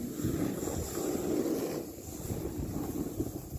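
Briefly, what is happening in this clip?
Snowboard sliding through soft, loose snow on a descent: a rushing whoosh that swells and fades as the board turns, with wind buffeting the microphone.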